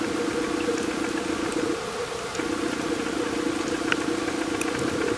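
Steady motor hum heard underwater, with a few faint scattered clicks; the hum drops away briefly a little under halfway through.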